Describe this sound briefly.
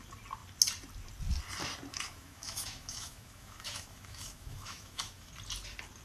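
Close-up eating sounds: chewing and lip smacking on rice and carp curry, a steady irregular run of short wet clicks.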